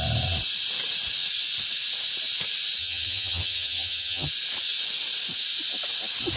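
A steady high hiss with a wild boar sow's short low grunt near the start, then scattered rustles and small knocks as the sow and piglets move on the leaf-littered ground, with one sharper knock near the end.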